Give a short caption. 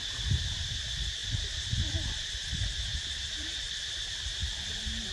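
Water splashing and sloshing in irregular bursts, with scattered knocks, over a steady high-pitched animal chorus.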